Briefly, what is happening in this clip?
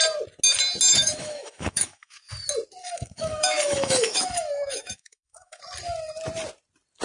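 Five-week-old German Shepherd puppies whining and yelping in bouts as they tussle in play, with scattered sharp clicks and clinks.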